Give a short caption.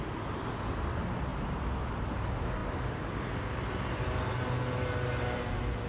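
Road traffic rumbling steadily.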